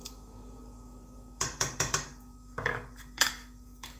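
A few sharp clicks and taps of kitchen things being handled, mostly in the second half, over a faint steady hum.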